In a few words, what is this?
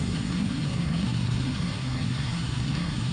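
golf shot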